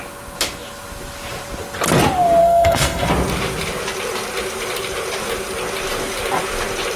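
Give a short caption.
Cassette deck of a Mars JR-600 boombox: a run of clicks and clunks as a tape goes in and keys are pressed.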